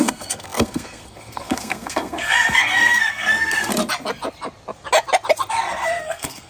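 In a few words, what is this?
rooster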